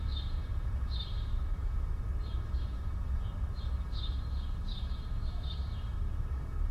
wilwerdange, church bells
The church of Wilwerdange stands close to the main street. The sound of the passing by traffic and the 18.00 church bells.
Wilwerdange, Kirchenglocken
Die Kirche von Wilwerdange steht nah an der Hauptstraße. Das Geräusch von vorbeifahrendem Verkehr und die 18.00 Uhr-Glocken.
Wilwerdange, cloches de l'église
L’église de Wilwerdange est située à proximité de la rue principale. Dans le lointain, on entend le trafic qui passe et le carillon de 18h00 de l’église.
Project - Klangraum Our - topographic field recordings, sound objects and social ambiences